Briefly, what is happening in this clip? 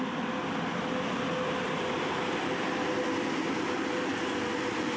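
A train running past close by.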